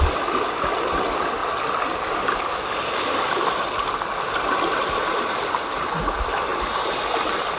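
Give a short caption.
Flooded Doubs river rushing past the bank, a faint steady wash of moving water.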